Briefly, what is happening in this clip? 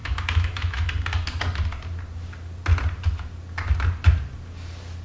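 Typing on a computer keyboard.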